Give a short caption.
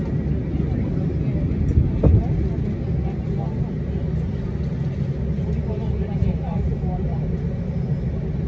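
Steady low engine rumble with a faint steady high whine, heard from behind glass, with indistinct voices in the background.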